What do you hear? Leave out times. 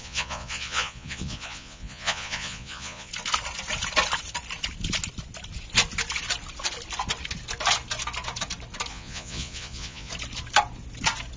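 Splashing and wet clicks and slaps as live prawns are sorted out of a drawn net in shallow water.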